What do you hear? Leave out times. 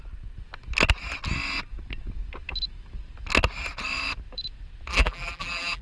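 Electric commuter train crossing a railway bridge.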